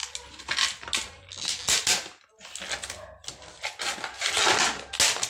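Stiff clear plastic blister packaging being cut and pried open by hand, crinkling and rustling, with sharp snaps about one and a half seconds in and again near the end.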